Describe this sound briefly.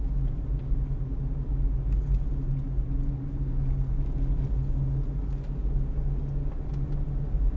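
Toyota Rush driving along a rough rural road, heard from inside the cabin: steady low engine and road rumble.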